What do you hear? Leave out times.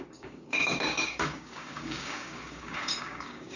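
Metal spoons and forks scraping and clinking against a ceramic platter and bowls as popcorn is scooped.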